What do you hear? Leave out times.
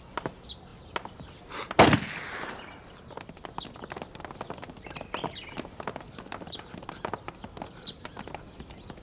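Soldiers' boots running and walking across a floor in quick, uneven steps.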